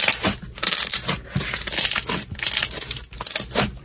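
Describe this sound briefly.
Thick, glossy s'mores-scented slime being squished, folded and pressed by hand, with dense, irregular crackles and bubble pops as trapped air bursts from the inflated slime.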